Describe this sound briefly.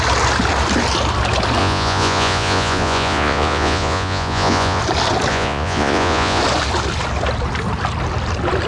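Seawater sloshing and splashing against shoreline rocks: a steady noisy wash with a low rumble underneath and a few small clicks.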